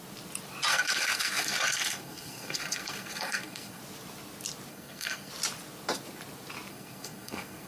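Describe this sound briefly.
A person eating: scattered crunchy bites and chewing.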